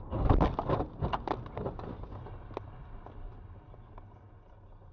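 A car crash: a loud cluster of bangs and crunching begins about half a second in and lasts about a second and a half, then a few lone knocks follow, over a steady low vehicle rumble.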